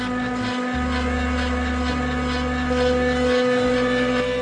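CNC router spindle running steadily while a V-bit carves painted MDF: a constant whine over a low hum that shifts pitch in steps every second or so.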